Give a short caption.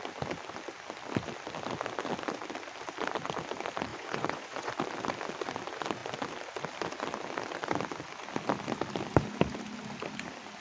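Steady rain falling on leaves and grass, a dense hiss of countless tiny drop ticks.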